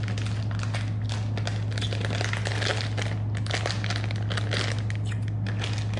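A crinkly snack wrapper of Hershey's cookie bites being handled and torn open, partly with the teeth: dense, irregular crinkling and crackling, thickest in the middle.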